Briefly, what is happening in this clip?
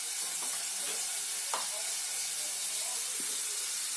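A knife taps and scrapes against a cutting board and the rim of a pan as chopped onion is pushed into it.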